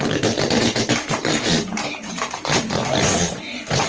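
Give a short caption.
A boy imitating a motocross bike engine with his mouth, a choppy, sputtering run of buzzing and revving sounds that breaks off and starts again many times.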